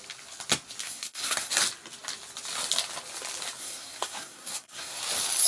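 Padded mailing envelope crinkling and rustling as it is handled and pulled open, with irregular sharp crackles.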